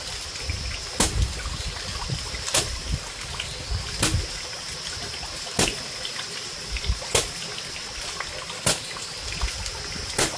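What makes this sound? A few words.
knocks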